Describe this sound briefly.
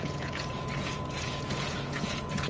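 Silicone spatula folding a thick, creamy chicken and vegetable mixture in a glass mixing bowl: soft wet squelching, with a few knocks of the spatula against the glass.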